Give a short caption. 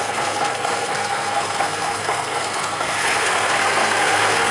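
Small narrow-gauge diesel locomotives idling.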